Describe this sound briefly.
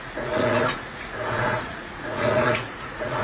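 Electrolux Turbo Economia LTD11 top-load washing machine agitating a bedspread in soapy water.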